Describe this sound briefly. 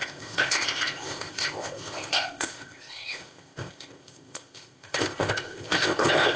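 Hand tools working on a rusty steel fan housing.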